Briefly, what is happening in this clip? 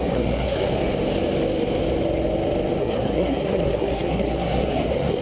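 Go-kart engine running at racing speed, its pitch rising and falling over and over as the kart speeds up out of the corners and slows into them, heard from the driver's helmet over a steady low rumble.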